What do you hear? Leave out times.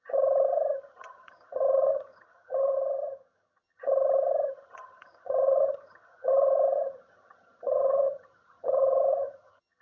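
Collared doves, puter geni (barbary dove) and deruk jawa (Sunda collared dove), cooing.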